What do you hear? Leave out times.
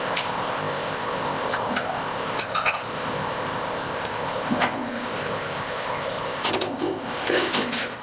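Chicken pieces deep-frying in a black kadai of hot oil, a steady sizzle, with a metal slotted ladle now and then clicking and scraping against the pan as the pieces are stirred.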